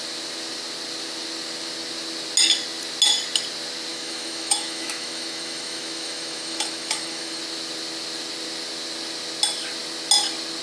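A metal spoon clinks against a bowl while tossing chopped vegetables: sharp ringing taps in small groups of one to three, spread irregularly, over a faint steady hum.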